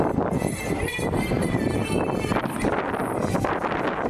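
Aerial fireworks bursting overhead, a dense run of bangs and crackles.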